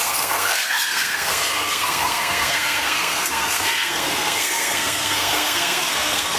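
Metal spinning lathe running, with a stainless steel blank spinning against a hand-held forming tool as it is pressed into a utensil shape: a steady mechanical whir and hiss with a high tone that shifts near the end.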